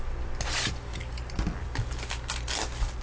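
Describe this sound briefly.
Trading-card packaging handled and torn open in scattered bursts of tearing and crinkling.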